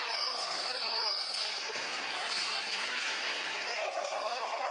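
Basketball being dribbled on a hardwood court amid sports-hall crowd noise, with high-pitched squeaks in the first two seconds. Voices rise near the end as a shot goes up.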